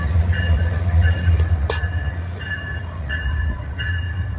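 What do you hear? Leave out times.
Diesel locomotive hauling a passenger train on a slow approach.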